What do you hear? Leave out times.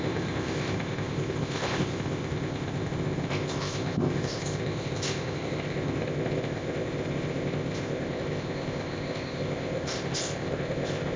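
Samsung WW10N645RBW front-loading washing machine on its spin cycle: a steady motor hum that rises slightly in pitch.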